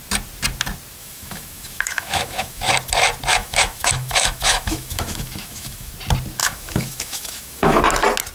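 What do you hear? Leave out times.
Depth guard being slid and clicked into place on the head of a Parkside PRSA 20-Li A1 cordless drywall cutter: quick runs of small clicks and ticks with scraping rubs.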